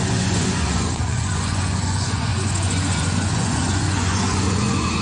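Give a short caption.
Several demolition derby cars' engines revving hard together at once, their pitch rising and falling as the cars push against each other and spin their wheels.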